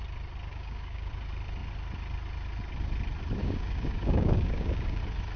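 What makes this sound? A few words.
tractor engine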